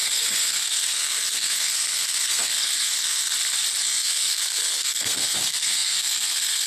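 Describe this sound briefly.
Battered squid deep-frying in hot oil in a wok: a steady sizzle of bubbling oil as the batter fries toward golden and crisp.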